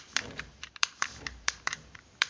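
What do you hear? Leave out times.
Rapid, irregular clicking and tapping from a hand working a toy remote control and handling a homemade cardboard RC car.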